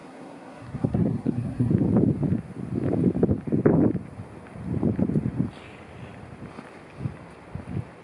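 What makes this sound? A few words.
wind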